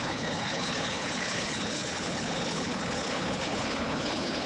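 Twin-engine wide-body jet airliner on final approach to land: a steady rushing jet-engine noise with a faint high whine over it.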